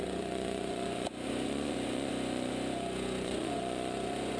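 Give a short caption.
The small gas engine of a 20-ton Powerhorse dual-split log splitter running steadily at working speed, its pitch sagging briefly a few times as it takes load from the hydraulic pump while a log is split.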